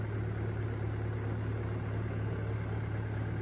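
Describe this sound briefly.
Telehandler's diesel engine running at a steady speed as the machine moves slowly under load, a constant low drone with no revving.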